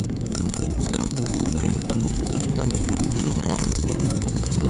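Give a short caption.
Steady wind and road rumble picked up by a bicycle-mounted camera while riding.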